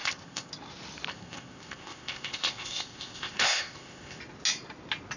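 Aluminium mounting rails and pivot plate clinking and knocking against each other as the leg is worked into place to line up the bolt holes: a scatter of sharp, irregular metal clicks, the loudest about three seconds in.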